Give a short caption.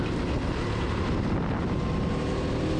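Go-kart engine heard from the driver's seat, its pitch climbing on the straights and dropping into the corners as the kart laps the track.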